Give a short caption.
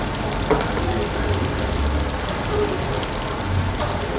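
Okonomiyaki sizzling on a hot teppan griddle: a steady frying hiss, with a few sharp clicks of utensils against the griddle.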